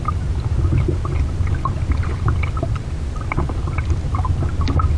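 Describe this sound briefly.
Kayak paddle blades dipping and splashing on alternate sides, with water lapping against the hull over a steady low rumble.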